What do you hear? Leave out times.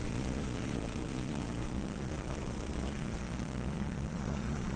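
Racing kart's engine heard onboard at speed, its pitch rising and falling several times as it pulls down the straights and slows for corners, under heavy wind noise on the microphone.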